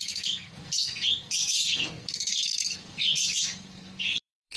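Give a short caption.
Rosy-faced lovebirds chirping: a few short high calls in the first part.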